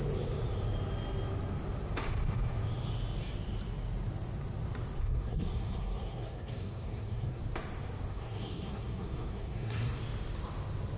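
Steady high-pitched trill of crickets, with faint scratching of a ballpoint pen writing on paper and two soft knocks, about a quarter and half of the way in.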